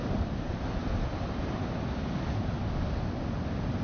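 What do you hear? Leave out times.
Ocean surf breaking and washing over a rocky shore, with wind buffeting the microphone and adding a low rumble.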